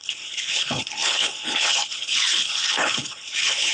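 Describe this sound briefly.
A spatula stirring and scraping thick semolina halwa in a metal pan on low heat, with a wet sizzle.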